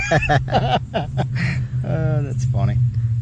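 Men talking and laughing, with a laugh about halfway through, over a steady low hum.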